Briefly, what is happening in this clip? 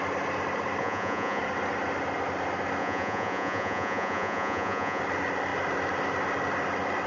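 Motorboat engine running steadily at speed, with the rush of the wake churning alongside the hull.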